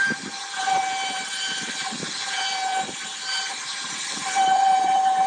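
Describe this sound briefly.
CNC router spindle whining at a steady high pitch as its bit carves a relief pattern into a wooden door panel. The cutting noise rises and falls as the bit moves through the wood.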